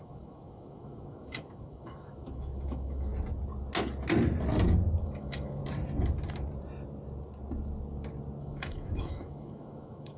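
Scattered sharp clicks and knocks, with a loud cluster of knocks about three and a half to four and a half seconds in, over a faint low steady hum.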